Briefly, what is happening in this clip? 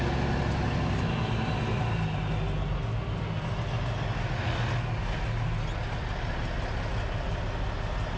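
Kenworth T800 semi truck's Caterpillar C15 diesel engine running under load as the truck pulls away and drives slowly, its pitch stepping up and down with the gear changes. Heard from inside the cab with the window down.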